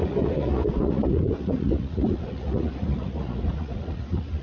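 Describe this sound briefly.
Wind buffeting the microphone in uneven gusts, a loud low rumble.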